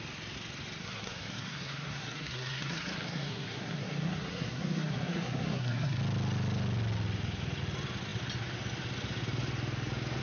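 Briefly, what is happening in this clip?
GE CC 201 diesel-electric locomotive's engine powering up as it pulls away from a standstill.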